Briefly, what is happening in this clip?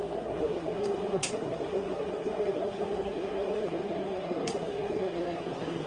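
Hand hammer striking a red-hot steel bar on a steel anvil block, shaping a knot: about ten sharp single blows at irregular intervals, some louder than others. A steady drone runs underneath.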